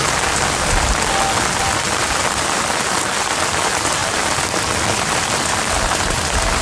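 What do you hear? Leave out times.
Steady rain falling on the leaves of an apple tree.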